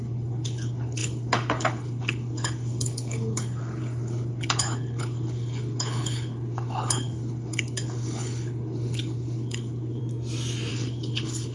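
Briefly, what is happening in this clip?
Metal spoon scraping and clinking against a black coated pan as kimchi fried rice is scooped up, in scattered short clicks throughout.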